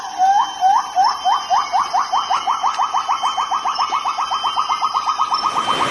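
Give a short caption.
A hornbill calling.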